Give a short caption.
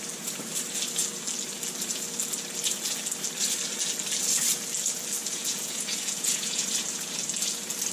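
Raised yeast donuts deep-frying in hot oil in a cast-iron skillet: a steady sizzle with a dense crackle of popping bubbles.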